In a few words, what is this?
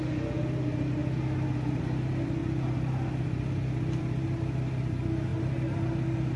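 motorcycle engine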